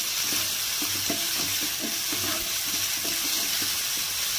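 Chopped onion, tomato and ginger-garlic paste sizzling in oil in a cast-iron skillet while a wooden spatula stirs and scrapes across the pan in repeated strokes.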